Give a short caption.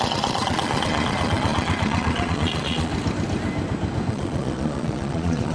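An engine running steadily, with a fast, even pulsing.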